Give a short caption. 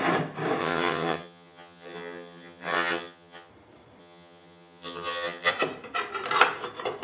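Rubbing and scraping in irregular bursts as a circular saw is handled and worked over.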